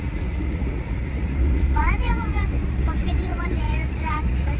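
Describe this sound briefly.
Car cabin noise while driving: a steady low rumble of engine and road.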